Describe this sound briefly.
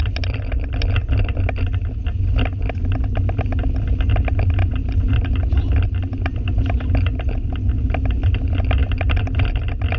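Wind buffeting a bike-mounted action camera's microphone while the mountain bike rolls fast along the trail, with tyre noise and a dense crackle of clicks and rattles over the surface.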